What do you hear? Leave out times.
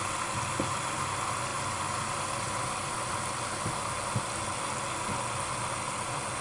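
A kitchen faucet's spray is running into a stainless steel sink that is filling with soapy water, making a steady rushing hiss.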